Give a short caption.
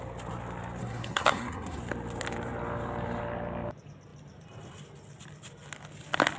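Dry sand-cement lumps crumbled by hand over a tub of loose powder: scattered sharp crunches and cracks, with grit trickling back down.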